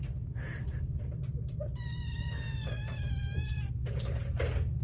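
A kitten meowing for attention: one long, high-pitched, wavering meow in the middle, with the end of one cry at the start and the next starting near the end.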